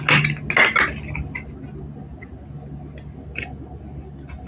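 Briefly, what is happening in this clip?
Trading cards and plastic card holders being handled on a marble tabletop.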